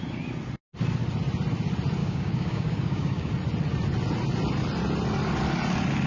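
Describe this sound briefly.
Street traffic.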